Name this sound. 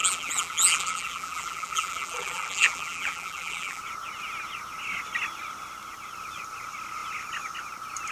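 chicks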